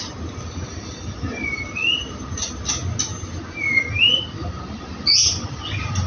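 A small bird chirping a few short rising calls, with a few faint clicks around the middle and one louder, brief scratchy noise a little after five seconds in.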